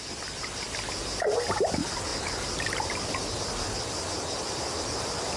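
Crickets chirping in a steady pulsing rhythm, fading in from near silence, with a brief cluster of short, sharp sounds about one and a half seconds in.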